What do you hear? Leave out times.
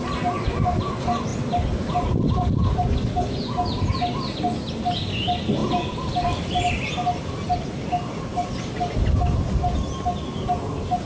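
Outdoor bird ambience.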